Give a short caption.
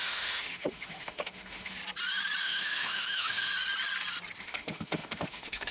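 Whisk stirring a cream sauce in a non-stick pan.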